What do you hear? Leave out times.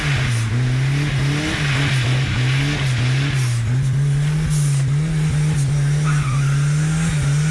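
Turbocharged Chevette's engine revving up and falling back again and again as the car is drifted, with tyres squealing at moments.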